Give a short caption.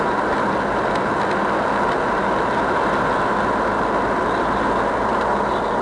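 Steady road and engine noise of a car driving at highway speed, heard inside its cabin.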